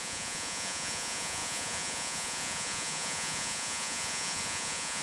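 A large vacuum/water truck's engine and suction pump running steadily: a constant rushing noise over a low engine hum.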